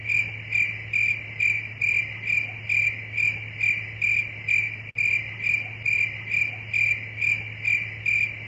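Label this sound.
cricket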